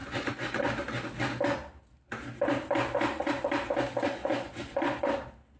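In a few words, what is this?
grater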